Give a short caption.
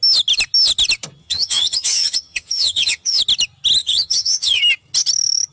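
Caged oriental magpie-robin (kacer) singing loudly and without letting up: a fast, varied stream of high whistles, sliding notes and trills with only brief pauses.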